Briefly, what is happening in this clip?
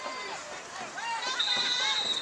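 Spectators shouting and calling out from the stands during a high school football play.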